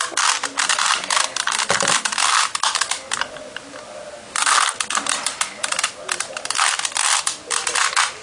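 Plastic Rubik's cube being turned by hand, its layers clicking and clacking in quick runs, with a short pause about three seconds in and again near the end.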